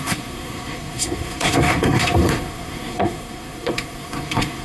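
Short clicks and taps of plastic cutting plates, paper and a small metal die being handled and laid on the bed of a manual die-cutting and embossing machine. A quick cluster comes about one and a half seconds in, then single clicks every half second or so.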